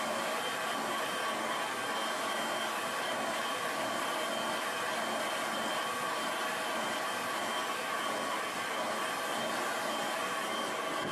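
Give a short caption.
Handheld hair dryer blowing hot air over a wet watercolour painting to dry the paint: a steady rush of air with an even motor whine.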